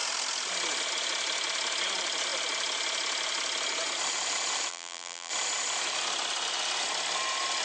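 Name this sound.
diesel engine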